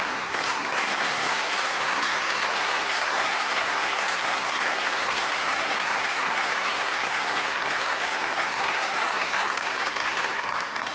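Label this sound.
applause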